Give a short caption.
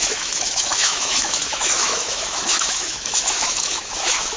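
Shallow stream water trickling and splashing, with irregular sloshes through it.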